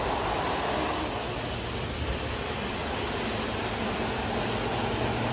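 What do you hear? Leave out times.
Automatic film shrink-wrapping machine for bottled water running.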